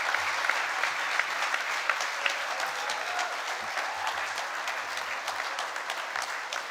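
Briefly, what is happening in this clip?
A church congregation applauding: many hands clapping steadily.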